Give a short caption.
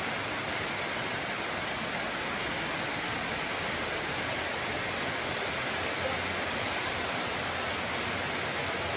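Heavy tropical downpour, a steady even hiss of rain.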